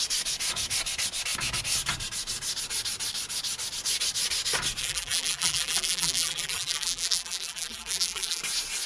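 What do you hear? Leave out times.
600-grit wet-and-dry paper rubbed by hand over an alloy wheel rim in quick, even back-and-forth strokes: wet-sanding (flatting) the repaired edge smooth as the last step before paint.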